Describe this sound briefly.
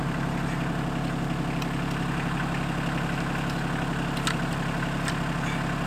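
John Deere 2025R compact tractor's three-cylinder diesel idling steadily. Now and then a sharp click sounds over it.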